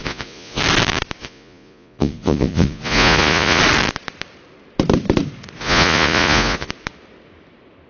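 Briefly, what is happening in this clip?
Fireworks being fired: sharp bangs of shells and shots.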